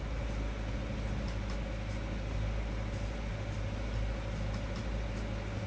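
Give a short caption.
A small engine running steadily at constant speed: a low hum with a steady mid-pitched drone over it.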